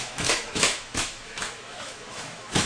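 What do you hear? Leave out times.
Cardboard case and card boxes being handled: a series of light taps and knocks as boxes come out of the case and are set down.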